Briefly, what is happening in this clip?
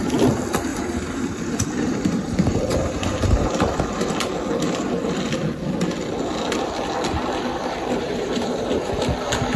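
Small home-built Nm-scale narrow-gauge model steam locomotive and its wagons running around a track oval, heard faintly as scattered light clicks and rattles of wheels on rail.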